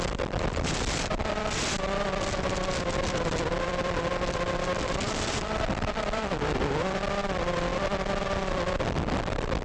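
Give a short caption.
Realacc X210 FPV racing quadcopter's motors and propellers whining in flight, the pitch rising and falling with the throttle.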